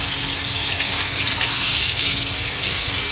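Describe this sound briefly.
Chicken wings deep-frying in hot oil in a wok: a steady sizzle, with a faint low hum underneath.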